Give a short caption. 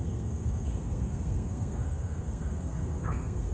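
Outdoor ambience: a steady high-pitched insect chorus, with scattered short bird chirps over a low rumble.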